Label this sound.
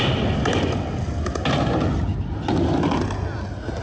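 skateboard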